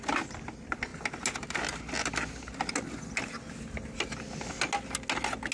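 Hard plastic parts of a Bruder toy combine harvester clicking and knocking as hands pull and work at its stuck rear axle assembly: a run of sharp, irregular clicks.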